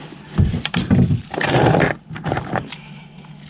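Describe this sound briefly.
Fossil shark teeth and stones clicking against each other and a plastic bag rustling as a hand sorts through a bagful of fossils, in a few short spells of rustling and clicks.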